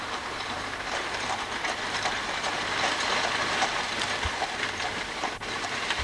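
Horse's hooves clip-clopping on asphalt as it pulls a carriage, with the carriage wheels rolling, heard as faint regular ticks over a steady hiss.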